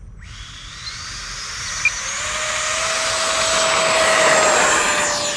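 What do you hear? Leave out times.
Whine of an E-flite F-16 Thunderbirds 70 mm electric ducted-fan RC jet taking off.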